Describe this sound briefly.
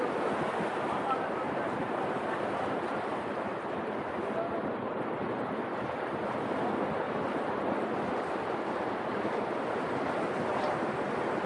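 Sea waves washing against the concrete breakwater blocks, a steady rushing noise.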